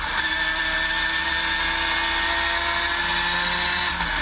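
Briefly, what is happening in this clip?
A Top Race Junior car's V6 racing engine heard from inside the cockpit, loud throughout, its pitch climbing and dropping again and again as it is driven at race pace through the gears.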